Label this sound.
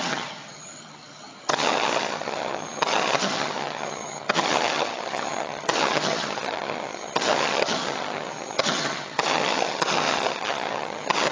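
firework cake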